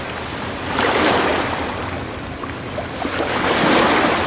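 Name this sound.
waves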